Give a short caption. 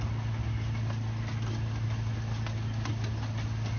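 Miniature train locomotive under way, giving a steady low drone with a fainter overtone that holds the same pitch throughout, mixed with irregular clicks and rattles from the moving train.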